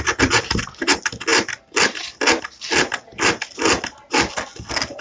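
A craft knife shaving and scraping the edges of hard gingerbread pieces, a run of short, irregular scratchy scrapes a few times a second, evening the edges so the pieces can be glued with frosting.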